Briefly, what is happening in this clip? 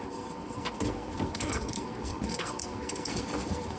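Scattered light clicks and rattles of braided steel supply hoses and their metal fittings being handled with gloved hands.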